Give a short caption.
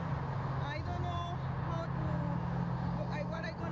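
Busy street traffic with a bus engine running low and steady.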